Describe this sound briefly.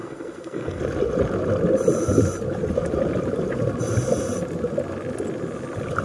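Scuba diver's breathing through a regulator heard underwater.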